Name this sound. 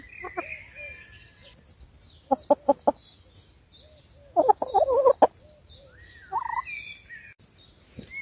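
chicken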